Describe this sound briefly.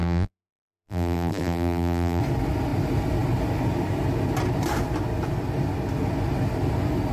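Steady rushing hum of a wok steaming eggplant on an induction hob, with a few sharp clinks of the glass lid.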